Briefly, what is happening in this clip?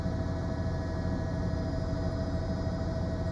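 Steady hum: several held tones over a low drone, unchanging throughout.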